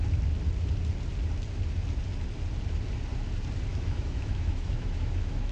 Soundscapes > Nature
Experimental Thunderstorm Recording
Ambience, Ambient, Atmosphere, City, Experimental, Field, Field-recording, Geophone, Outside, Rain, Recording, Soundscape, Storm, Thunder, urban-weather, Weather